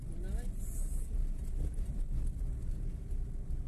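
A vehicle driving along a sandy dirt road: a loud, steady low rumble of engine and road noise.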